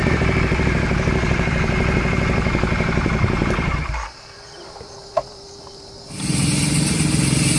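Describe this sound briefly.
Ducati Multistrada 1200S V-twin engine running under way, heard from on board.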